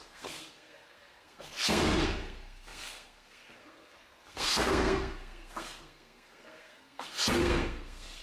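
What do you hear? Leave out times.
Dropping hammer-fist and knee strikes landing on a padded car tyre on the floor.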